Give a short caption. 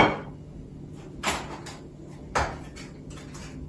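Kitchenware being handled on a counter.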